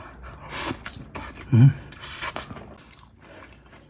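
A person eating: mouth and chewing sounds with two sharp breaths, and a short low hummed "mm" about two seconds in, the loudest sound.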